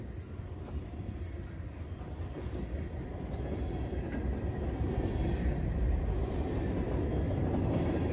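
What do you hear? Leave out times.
Freight train cars rolling past on the rails, a continuous rumbling clatter of wheels on track that swells and eases in loudness as the cars go by.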